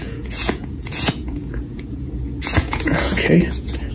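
Pokémon trading cards being flipped and slid against one another in the hand, with a few soft card snaps and ticks.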